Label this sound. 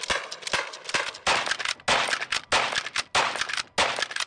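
rifle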